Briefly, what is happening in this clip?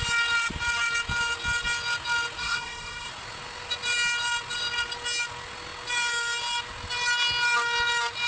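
Small rotary tool on a flexible shaft running at high speed and grinding a PVC plastic cut-out, a steady high whine with a harsher rasp that comes and goes as the bit bites the plastic.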